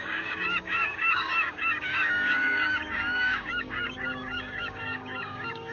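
A flock of gulls calling at once: many short, overlapping cries, rising and falling in pitch.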